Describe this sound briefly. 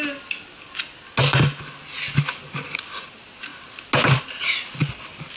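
A partly filled plastic drink bottle being flipped again and again and landing on a wooden floor.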